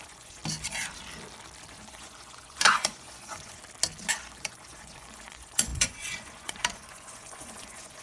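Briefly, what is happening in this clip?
A spatula stirring a thick chicken and pineapple stew in a metal pot, scraping and knocking against the pot in short, irregular clatters. It plays over a faint steady sizzle from the simmering pot.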